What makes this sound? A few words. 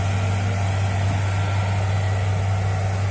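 excavator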